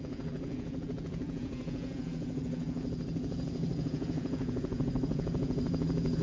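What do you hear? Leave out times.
Motocross bike engines running hard as several bikes come down a dirt track one after another, their engine notes overlapping.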